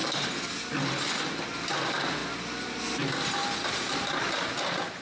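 JCB 4CX backhoe loader's diesel engine working under load, rising and falling, with scrapes and clunks of the backhoe bucket in broken asphalt and rubble about once a second; the engine eases briefly near the end.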